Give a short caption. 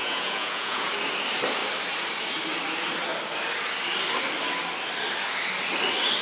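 Several 1/10-scale electric 4WD short course RC trucks racing, their motors whining in many overlapping rises and falls as they speed up and slow down, with a few sharp knocks along the way.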